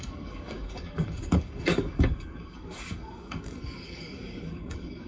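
A quick run of four sharp knocks on a boat's planked cockpit deck, the loudest about one and a half seconds in, over faint steady background noise.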